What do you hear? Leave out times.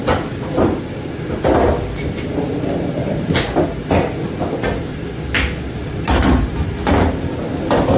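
Pool balls in play on a pool table: a series of sharp knocks and clacks as the cue strikes the cue ball, balls hit each other and the cushions, and object balls drop into the pockets, some with a short rumble after.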